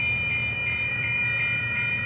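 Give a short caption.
Railroad grade-crossing warning bell ringing continuously, a steady metallic ringing held through the whole stretch, over a low steady rumble.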